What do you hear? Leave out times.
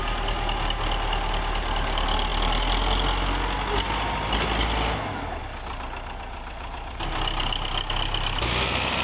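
Belarus 510 tractor's four-cylinder diesel engine running steadily while it pulls a fully loaded soil trolley through mud.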